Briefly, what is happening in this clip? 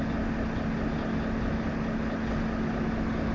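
A large diesel engine running at a steady speed with an even drone.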